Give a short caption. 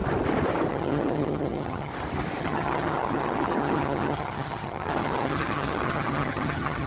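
Motorboat under way on open water.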